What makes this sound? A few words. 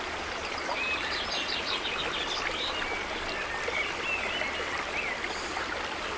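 stream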